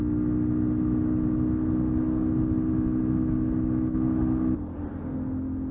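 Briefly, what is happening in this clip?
A 250 cc enduro motorcycle's engine running steadily under way.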